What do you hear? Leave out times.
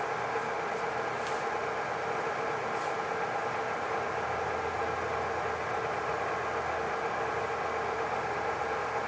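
Graziano SAG 20 centre lathe running: a steady motor hum with a few clicks of the headstock levers.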